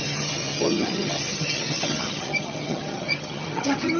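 A steady hiss, with faint voices in the background and a few light clicks near the end.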